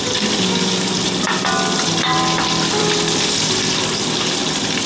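Bacon sizzling as it fries in an enamelled Dutch oven, stirred with a wooden spoon, with a couple of sharp knocks of the spoon against the pot, each ringing briefly, about one and a half and two seconds in.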